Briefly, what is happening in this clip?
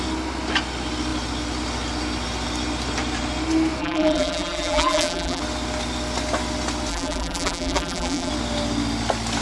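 Komatsu PC78US-6 mini excavator's diesel engine running steadily under load, with scattered cracks and knocks as its bucket works a tree stump out by the roots.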